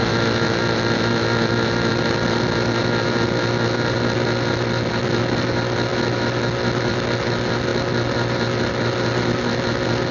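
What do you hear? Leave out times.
Motorcycle engine running at a steady highway cruising speed.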